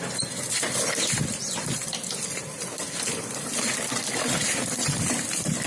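Child's tricycle rolling over rough concrete and grit: a run of irregular clicks, knocks and rattles from the small wheels and frame.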